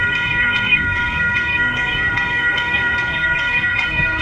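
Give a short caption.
Wind and traffic noise.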